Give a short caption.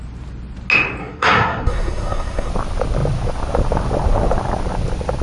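Steel dumpsters played as percussion.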